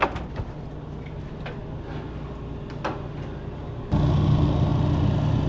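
Clicks and knocks of a hotel room door's keycard lock and latch as the door is opened, with a few lighter clicks after. About three-quarters of the way through, a steady hum with a low drone comes in suddenly: a wall-mounted air-conditioning unit running.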